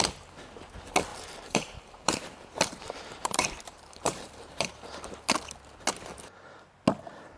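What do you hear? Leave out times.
Gränsfors Bruks Small Forest Axe chopping into a dead fallen tree trunk.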